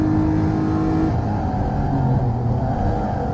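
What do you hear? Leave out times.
BMW E36 323i's inline-six engine under hard acceleration, revs climbing steadily.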